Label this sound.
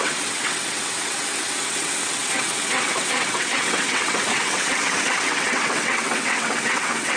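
paper folder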